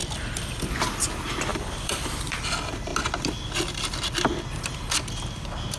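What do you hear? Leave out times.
Needle-nose pliers and thin wires being handled inside a plastic instrument housing: faint scattered clicks and rustling.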